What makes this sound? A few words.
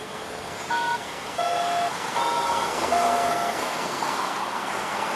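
train horn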